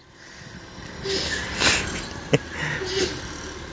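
Low rumble of a CNG garbage truck's engine as the truck drives off at a distance, rising from near silence about half a second in. A breathy whoop is heard between one and two seconds in, and a sharp click comes a little later.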